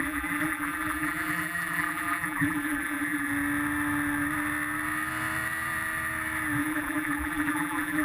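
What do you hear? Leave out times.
Onboard sound of a motorcycle ridden hard on a race circuit. The engine holds a strong, steady high-revving note that rises and falls gently through the corners, with short breaks at gear changes, over wind noise.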